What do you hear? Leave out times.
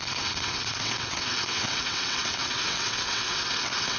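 MIG welding arc from a Fuji 270A wire-feed welder burning on steel plate: a steady, dense sizzling crackle full of fine spatter pops.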